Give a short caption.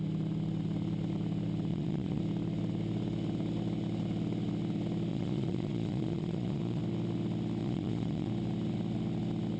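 Floatplane's piston engine and propeller running steadily, loud from inside the cockpit, as the plane moves across the water for takeoff.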